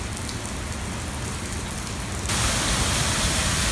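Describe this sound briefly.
Steady rush of water from a tiered park fountain, its water falling and splashing into the basin.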